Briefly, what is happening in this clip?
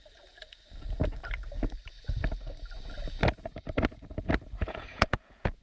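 Underwater sound recorded through an action camera's waterproof housing while snorkelling: a muffled rumble and sloshing of water.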